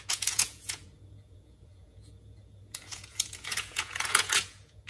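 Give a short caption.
Parchment paper rustling and crinkling in irregular bursts as it is handled and pressed on the counter.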